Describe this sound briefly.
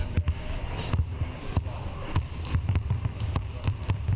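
Several basketballs bouncing on a hardwood court in a large empty arena: many dribbles overlapping in an irregular, continuous patter of low thuds.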